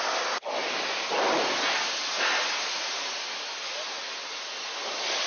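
Loud, steady noise of sawmill machinery running: conveyors, rollers and saws blending into one even noise. The sound cuts out for an instant just under half a second in.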